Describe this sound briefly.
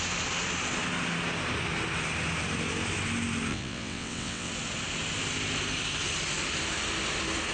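Heavy rain falling, a steady hiss, while cars and buses drive past on the flooded road, their tyres spraying through standing water.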